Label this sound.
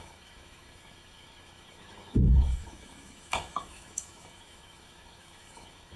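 computer mouse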